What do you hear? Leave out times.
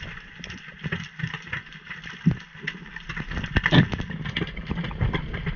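Underwater noise picked up by a diving camera.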